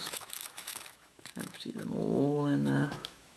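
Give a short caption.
Paper towel and a small plastic seed packet being handled, with crinkling and rustling and many small clicks as giant sequoia seeds are shaken out onto the towel. Several short voice-like sounds break in.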